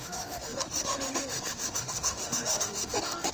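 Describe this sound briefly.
Plastic rubbing and scraping as a white PVC fitting is pushed and twisted onto the greased end of a slotted black plastic drainage pipe, with rapid rough strokes throughout.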